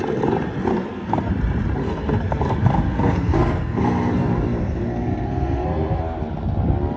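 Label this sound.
small engine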